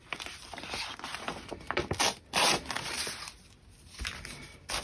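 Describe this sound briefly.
Sheets of gelli-printed collage paper rustling as they are handled, and scissors cutting through the paper in a run of short snips.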